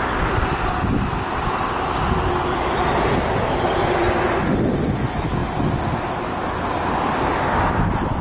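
Moka Railway diesel railcar running as it pulls away along the track, heard under heavy wind buffeting on the microphone.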